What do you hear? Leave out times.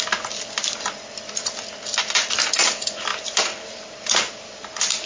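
Irregular light clicks and taps of small hand tools, tweezers and soldering iron, handled on a workbench during SMD soldering. A faint steady hum runs underneath.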